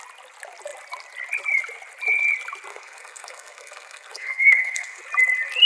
Podmelec, Most na Soči, Slovenia - Simple Valley Stream Water Sounds and Bird Singing
Field recording in the valley of pure stream water sounds and bird singing.